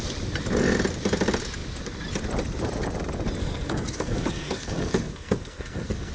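Wind buffeting the microphone and water rushing along the hull of a J/111 racing sailboat under way, as a steady heavy rumble with faint knocks and clicks through it.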